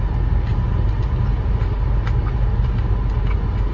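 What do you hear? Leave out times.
Steady low rumble inside a stationary car's cabin, with a faint steady tone and a few soft clicks.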